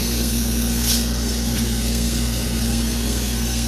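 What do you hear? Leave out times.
Pieces of raw marinated chicken sizzling in hot olive oil in a pot on the stove.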